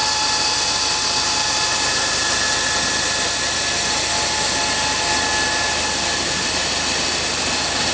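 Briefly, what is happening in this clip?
Double-column milling machine face-milling metal with a large face mill: a steady cutting noise, mostly hiss with a constant whine.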